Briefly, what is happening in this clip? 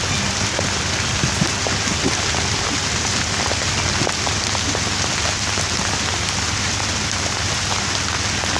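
Steady hiss of rain, dotted with scattered sharp ticks of single drops striking close by.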